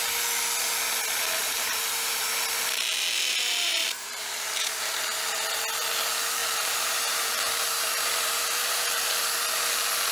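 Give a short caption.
Angle grinder with a masonry blade cutting a groove into hard cement-stabilized earth block: a steady high motor whine over harsh grinding noise.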